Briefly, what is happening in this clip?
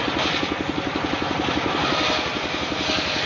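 Engine-driven homemade circular saw running steadily.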